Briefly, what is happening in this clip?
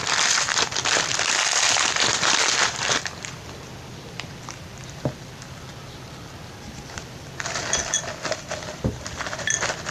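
Crackers being crushed inside their plastic wrapper by hand, crinkling and crunching in three long spells, the last the loudest.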